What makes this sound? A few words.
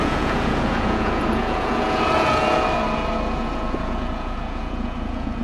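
road roller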